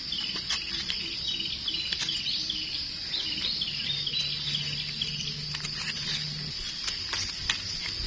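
Steady high-pitched trilling of insects such as crickets, with a run of quick repeated chirps through the first half and scattered small crackles of dry leaf litter being handled.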